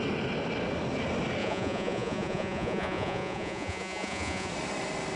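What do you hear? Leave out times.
Airliner jet engines.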